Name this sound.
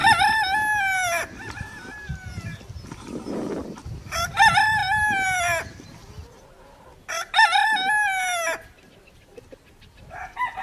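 rooster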